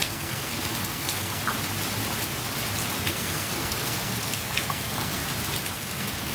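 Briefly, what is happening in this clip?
Steady rain: an even hiss with many scattered sharp drop ticks.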